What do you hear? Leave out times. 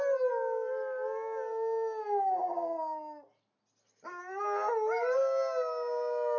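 Two Alaskan malamutes howling in answer to a siren. A faint rising and falling siren wail comes first.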